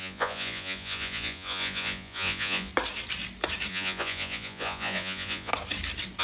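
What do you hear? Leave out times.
Stone pestle (ulekan) grinding garlic, turmeric, coriander seed and coarse salt into a paste in a stone mortar (cobek): a gritty scraping and pressing.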